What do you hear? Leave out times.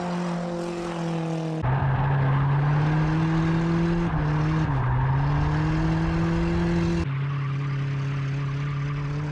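Turbocharged Nissan D21 Hardbody mini truck drifting: the engine revs up and down and is held high, with tyres squealing and skidding. The sound changes abruptly several times.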